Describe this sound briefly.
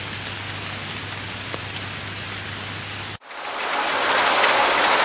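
Steady rain falling, an even hiss with light patter of drops and a faint low hum beneath.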